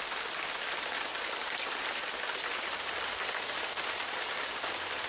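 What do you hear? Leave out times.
A steady crackling hiss, like rain pattering on a surface, with scattered small clicks. It starts and stops abruptly.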